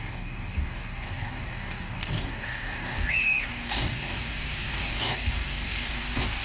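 Tipper truck's engine running with a steady low rumble while its raised bed dumps a load of gravel; from about two and a half seconds in comes the rushing hiss of stones sliding out of the tailgate, with a few sharp clacks.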